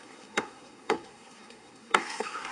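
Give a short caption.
A thick, pulpy liquid ferment stirred by hand in a plastic bucket with a metal stirrer, sloshing wetly, with scattered sharp clicks where the stirrer knocks the bucket. The stirring aerates the brew to oxidise it.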